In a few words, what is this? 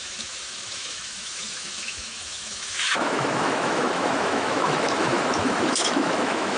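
river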